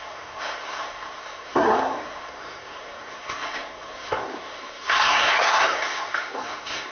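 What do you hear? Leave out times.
Chef's knife cutting a raw fennel bulb on a wooden chopping board.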